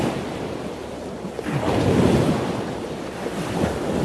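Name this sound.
ocean surf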